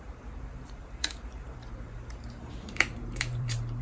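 Pump-mist setting spray bottle being spritzed onto a makeup sponge: one short spritz about a second in, then three quick ones near the end.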